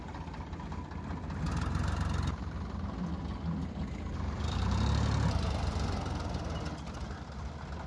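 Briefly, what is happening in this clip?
Sonalika farm tractors' diesel engines idling and running, a steady low drone that swells and dips in level.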